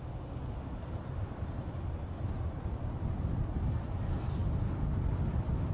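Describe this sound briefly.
Steady road-vehicle noise: engine and tyre rumble.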